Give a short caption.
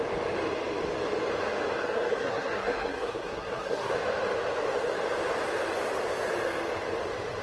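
Conventional locomotive-hauled passenger coaches passing close by at speed.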